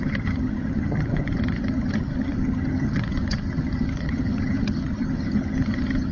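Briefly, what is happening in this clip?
Bicycle rolling along a paved trail: a steady rumble from the tyres on the path, with frequent small rattles and knocks as it goes over bumps.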